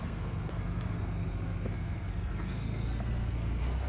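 Car engines running slowly nearby, a steady low rumble that grows slightly louder near the end, with a few faint clicks.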